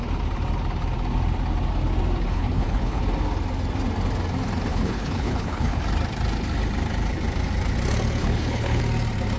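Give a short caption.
Diesel engines of a backhoe loader and tractors running, the rumble rising and falling in level as the machines work.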